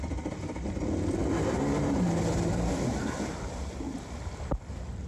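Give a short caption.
Kawasaki X2 stand-up jet ski's two-stroke engine revving up as the craft pulls away, with water spray hissing.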